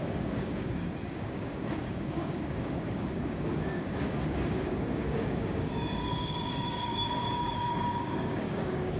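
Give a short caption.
Freight cars of a manifest train rolling steadily across a steel railroad trestle: a continuous rumble and rattle of wheels on the bridge.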